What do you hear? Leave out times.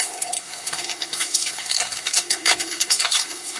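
Workshop handling sounds: clicks and knocks of clamps and wooden pieces being set in place, with several short runs of an electric drill driving screws into a wooden leg frame.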